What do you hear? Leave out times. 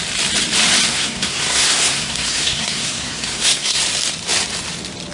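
Dry leaves, twigs and branches rustling and crackling irregularly as someone pushes through dense brush and steps on leaf litter.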